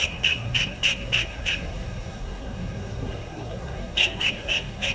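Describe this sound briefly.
Kingfisher calling.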